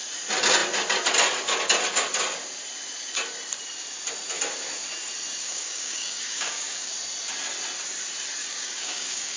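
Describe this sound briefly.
Small 9099 remote-control helicopter flying.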